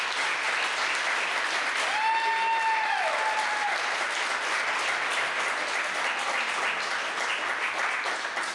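Audience applauding steadily, with one voice calling out a cheer about two seconds in; the applause eases off near the end.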